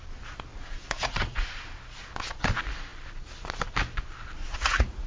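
Cards being drawn off a deck and laid on a tabletop: about a dozen faint, short slaps and flicks at uneven intervals.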